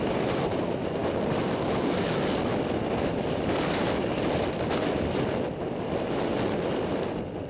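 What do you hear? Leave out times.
Rushing wind on the microphone of a camera moving along a dirt road, mixed with road noise from rolling over the surface. The noise swells and eases, with a few stronger gusts.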